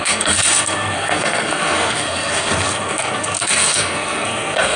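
Soaked rice sliding from a plastic bowl into a steel pot of water, a wooden spoon scraping it out and then stirring the rice in the pot, with soft wet splashes and scrapes. There is one sharp knock near the end.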